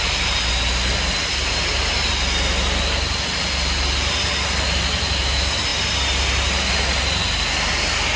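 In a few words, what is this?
machinery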